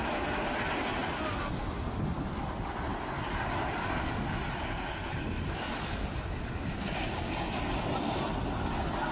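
Ocean surf breaking and washing up the beach in a steady roar, with wind buffeting the microphone as a low, uneven rumble.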